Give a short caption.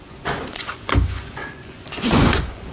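Fortune-telling cards being handled on a table: scattered light taps and rustles, with a few dull thumps.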